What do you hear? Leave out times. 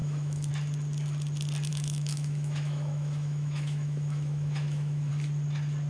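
A steady low hum, unchanging throughout, with a few faint scattered clicks over it.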